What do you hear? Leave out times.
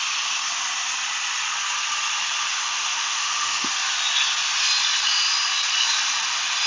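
Portable table saw running steadily while vinyl plank flooring is fed through it, a constant hiss that grows slightly busier.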